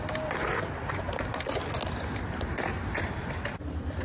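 Skateboard rolling on concrete, its wheels making a steady low rumble, with several sharp clacks of the board and trucks, the loudest nearly three seconds in.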